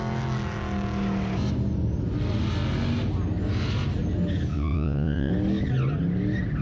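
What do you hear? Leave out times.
A car doing burnout donuts: its engine held at high revs, the pitch wavering as the throttle works, over the hiss and squeal of spinning tyres.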